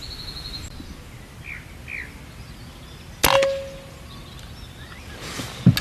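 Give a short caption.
Two shots from a silenced Cometa Orion SPR .22 PCP air rifle.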